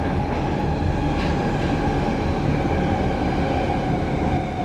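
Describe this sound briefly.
A Stockholm Metro C6 subway car running, heard from inside the car: a steady rumble of wheels on track.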